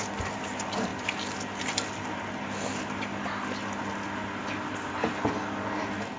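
Slime being squeezed and poked with the fingers, making many small squishy clicks and pops.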